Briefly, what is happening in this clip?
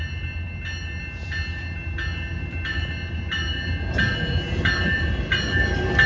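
Metrolink push-pull commuter train passing a grade crossing, cab car leading and the diesel locomotive pushing at the rear.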